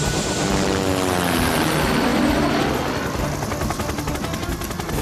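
Helicopter rotor chopping steadily as the helicopter flies overhead, with an engine tone that slides down in pitch as it passes about two seconds in.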